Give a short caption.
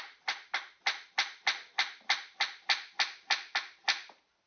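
Rhythmic rubbing strokes against a hard surface.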